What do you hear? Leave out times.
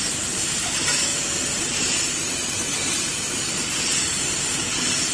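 Lollipop packaging machine running: a steady mechanical whir with a strong hiss over it and a few faint ticks.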